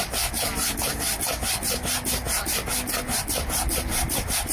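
Hand pump inflating an inflatable stand-up paddle board: an even, rapid run of air rushes, several a second, one with each pump stroke.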